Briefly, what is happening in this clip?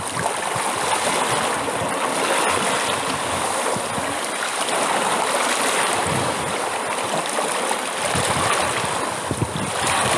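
Sea waves breaking and washing on a shore.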